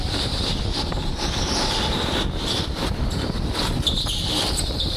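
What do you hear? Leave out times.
Go-kart driving at speed on an indoor track, heard from on board. There is a steady high whine that wavers up and down with speed, over a constant low rumble.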